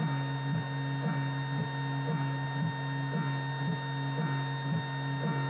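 Desktop CNC milling machine's spindle running with a steady whine and hum as an end mill takes a light finishing pass on an aluminium part. A soft pulse recurs about twice a second.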